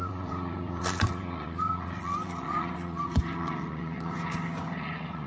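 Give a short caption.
Sharp knocks of a blade being driven down into a block of wood to split off kindling, five in quick succession.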